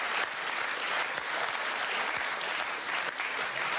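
Talk show studio audience applauding steadily, a dense clapping that carries on without a break.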